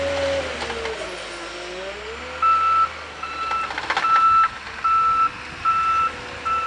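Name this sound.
snow groomer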